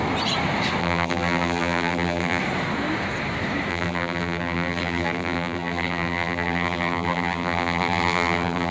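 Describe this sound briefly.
The interior of a Metro light-rail car standing at a station, with the car's steady running hum.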